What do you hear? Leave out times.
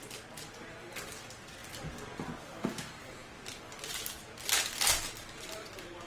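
Handling of a rigid cardboard trading-card box: a few light taps and clicks.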